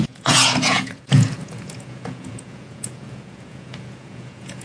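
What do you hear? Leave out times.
Eating sounds over a pot of ramyeon: a wooden spoon knocking and scraping in the pot as rice is mixed into the broth.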